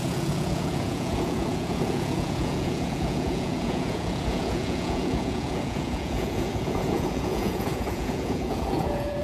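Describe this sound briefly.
A diesel-hauled passenger train climbing slowly on a steep gradient: the coaches and wheels run past on the rails over a steady low engine hum.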